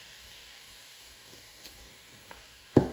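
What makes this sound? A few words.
soda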